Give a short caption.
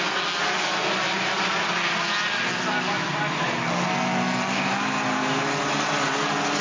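A pack of Hornet-class four-cylinder compact race cars running together on a paved short oval, several engines droning at once.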